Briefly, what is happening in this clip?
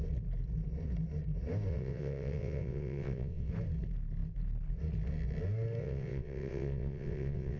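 Racing jet ski's engine running hard from close up. Its pitch rises and falls again and again as the throttle is opened and eased through the turns.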